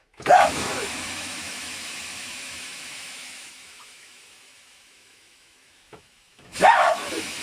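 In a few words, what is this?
sauna stove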